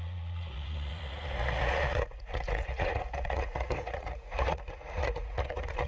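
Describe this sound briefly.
Underwater, a low steady engine drone from the towing boat.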